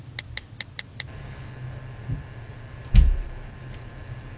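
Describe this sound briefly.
Smartphone on-screen keyboard tap clicks as a message is typed: a quick run of about eight taps.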